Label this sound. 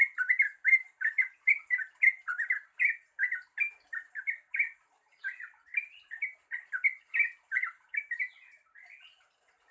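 bulbul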